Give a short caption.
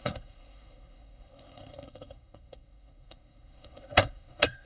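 The plastic wireless-charging tray lid of a 2023 Toyota Prius centre console being unlatched, lifted open over a hidden compartment, and closed again.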